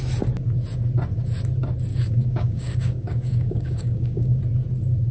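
Hands rolling and twisting bread dough on a floured wooden board: soft, irregular rubbing and brushing sounds over a steady low hum.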